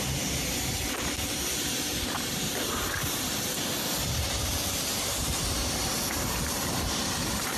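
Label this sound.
motorcycle engine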